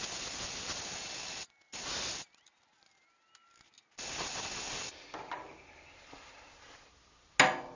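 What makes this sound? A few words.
wood lathe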